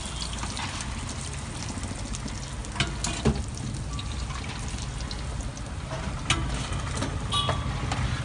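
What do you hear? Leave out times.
Momos deep-frying in hot oil in an iron wok, a steady sizzle over a low steady hum, with a few sharp metal clinks as a perforated skimmer scrapes and knocks against the pan.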